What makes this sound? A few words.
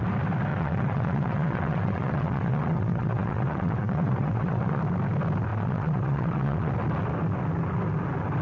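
rocket engine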